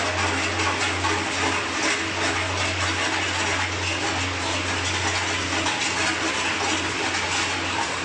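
Steady, even hiss with a low, constant hum underneath: continuous kitchen background noise while sugar and water sit in a steel pan on the stove.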